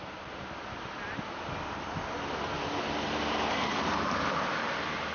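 Street traffic noise, with a car passing close that swells to its loudest about three and a half seconds in and then fades.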